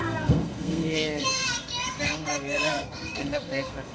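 Children's voices talking and calling out over one another, high-pitched and lively.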